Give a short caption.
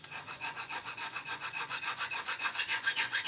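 Flat metal file rasping on the steel point and barb of a fishing hook held in locking pliers. It goes in three spells of quick back-and-forth strokes with pauses between them.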